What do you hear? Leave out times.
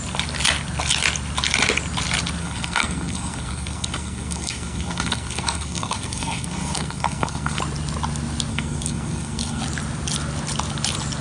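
Dog gnawing on raw pork ribs, with irregular sharp crunches as his teeth work the meat and bone.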